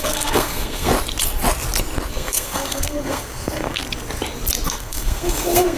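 Close-miked biting and chewing of a large sesame cookie that has been dunked in a white liquid: crunching, with many short sharp clicks throughout.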